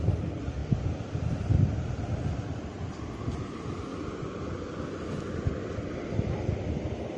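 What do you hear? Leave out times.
Steady rumbling background noise with irregular low thuds throughout, like wind or handling noise on a microphone.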